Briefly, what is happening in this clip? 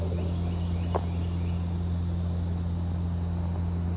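Steady outdoor ambience at a pond: a constant low hum under a high hiss, with two brief runs of faint repeated chirps and a few soft clicks.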